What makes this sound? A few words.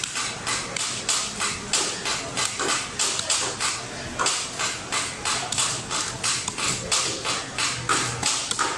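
knife chopping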